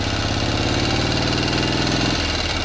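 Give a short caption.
A motor engine running.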